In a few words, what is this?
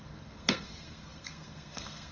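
pouring liquid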